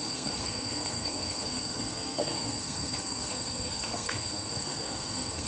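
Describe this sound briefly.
Insects droning in two steady high tones.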